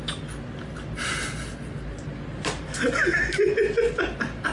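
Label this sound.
plastic bag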